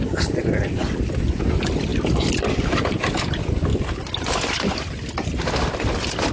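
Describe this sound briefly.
Sack-wrapped bamboo prawn trap being handled and tipped on a wooden boat.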